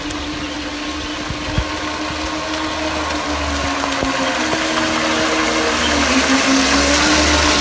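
Motor of a radio-controlled fishing bait boat whining steadily as the boat speeds across the water, growing louder as it approaches, with the hiss and splash of its wake rising alongside. The whine drops in pitch a little past seven and a half seconds in, as the boat slows.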